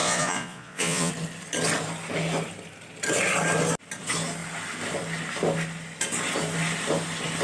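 A spatula stirring and scraping chicken pieces around an aluminium kadai in irregular strokes, with the masala sizzling in the hot oil. This is the chicken being sautéed in the spice paste.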